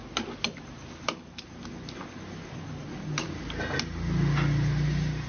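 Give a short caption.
A metal ladle stirs soup in an aluminium pot, clinking sharply against the pot several times.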